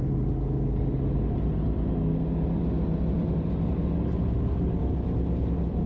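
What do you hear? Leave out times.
Polaris RZR side-by-side engine heard from the driver's seat, running steadily in the mid-rpm range at a slow crawl.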